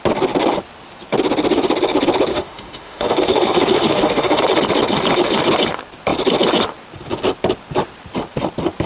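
Hand file rasping over the hacksawn edges of short aluminium tube pieces to deburr them: a few strokes, two longer spells of steady filing, then a string of short separate strokes near the end.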